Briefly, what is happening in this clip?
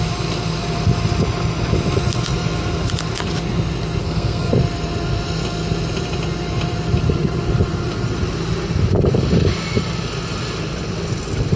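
Fendt 927 Vario tractor's 7.8-litre six-cylinder turbocharged diesel running steadily as it drives along pulling a loaded water tanker, with a few sharp clicks.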